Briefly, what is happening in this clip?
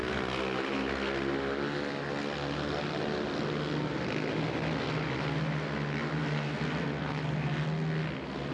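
Engines of three racing quads (sport ATVs) revving hard together, their pitch rising and falling over and over as they accelerate down the straights and ease off into the bends.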